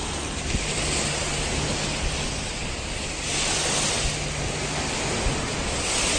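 Sea water washing and lapping in slow surges, each swelling and fading every couple of seconds, with wind buffeting the microphone.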